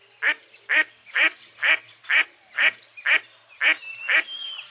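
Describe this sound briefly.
Mottled duck quacking.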